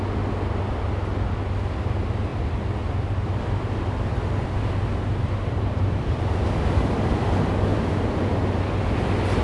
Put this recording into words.
At Waterfront Park, Sound of the waves, Zoom H2n MS +XY